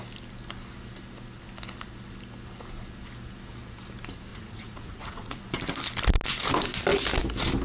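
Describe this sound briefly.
Slightly sticky clear slime packed with jelly cubes, beads and charms being squished and stretched by hand, giving crackling, clicking, sticky sounds.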